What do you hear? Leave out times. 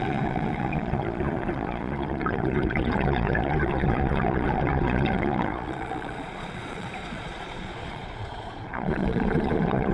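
Scuba breathing through a demand regulator, heard underwater: a quiet hissing inhale.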